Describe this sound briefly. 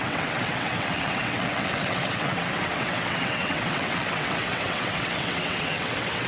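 Tractor-mounted mini combine harvester running steadily: the tractor engine and the harvester's machinery making one dense, even mechanical din that does not change.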